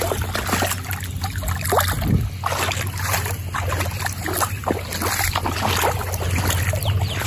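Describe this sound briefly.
Storm runoff water flowing and splashing through a flooded yard.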